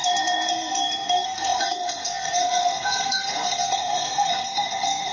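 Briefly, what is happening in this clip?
Many sheep bells clanking and ringing continuously as a large flock of sheep walks past.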